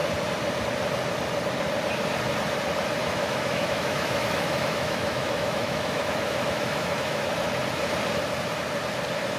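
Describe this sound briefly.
Radio-controlled Volvo 6x6 articulated dump truck running as its bed tips up: a steady whine at one even pitch over a constant hiss.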